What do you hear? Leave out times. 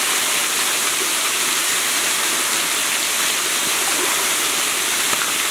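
Steady rush of a small waterfall splashing into a rock pool.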